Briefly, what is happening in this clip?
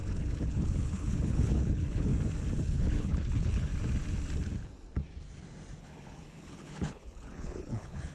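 Loud wind buffeting on the microphone of a camera mounted on a mountain biker, mixed with knobby tyres rumbling over a dirt trail.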